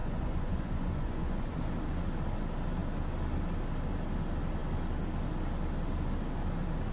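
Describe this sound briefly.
Steady low rumbling noise with no distinct calls or sudden sounds.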